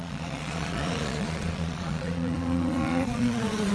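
Historic saloon race cars' engines running hard, several at once. One engine note climbs, then drops away about three seconds in.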